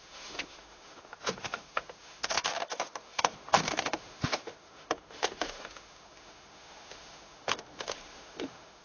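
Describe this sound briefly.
Irregular metallic clicks, clinks and rustling as the pilot handles gear in the open cockpit of a MiniMax ultralight, with the Hirth engine stopped.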